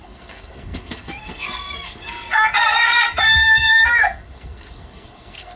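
A rooster crowing once, about two seconds long, partway through. It starts broken and ends on a long held note, after a few faint clucks.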